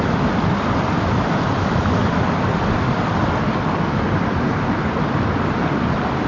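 Steady rushing of a mountain stream flowing over rocks, an even, unbroken noise.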